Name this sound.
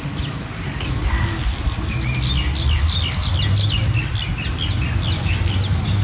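bird flock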